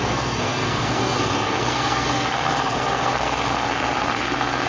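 Truck engine running steadily as a pickup climbs a steep, muddy slope.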